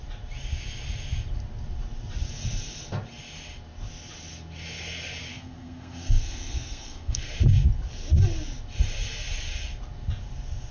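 A person breathing hard in and out, a hissing breath every one to two seconds, while straining to push a hand injector of hot plastisol into a worm mould. Two loud knocks come close together about two-thirds of the way through.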